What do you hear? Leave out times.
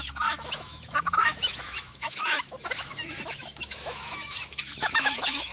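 A flock of chickens clucking, mixed with short calls from other poultry crowding in to be fed, in a busy, overlapping chorus.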